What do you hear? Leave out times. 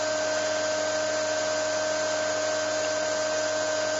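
A steady hum made of several fixed pitches.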